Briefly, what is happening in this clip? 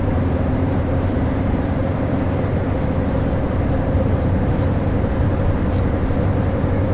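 Scania truck cruising on the highway: a steady low engine drone with tyre and road noise.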